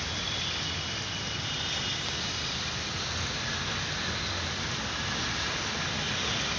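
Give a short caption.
Steady city traffic noise: the engine rumble and road hiss of a slow-moving vehicle among other traffic.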